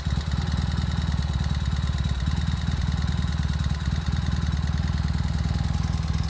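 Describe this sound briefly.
Horex Imperator 400 air-cooled parallel-twin engine running at idle.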